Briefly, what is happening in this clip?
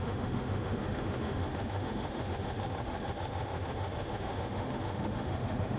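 Cummins N14 Plus inline-six turbo diesel in a Western Star truck, idling steadily.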